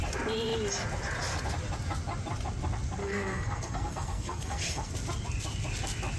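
Chickens clucking softly, with two short low calls, about half a second in and about three seconds in, over faint scratchy ticks.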